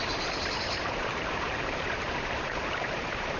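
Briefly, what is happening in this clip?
Water fountain splashing and trickling steadily into its basin.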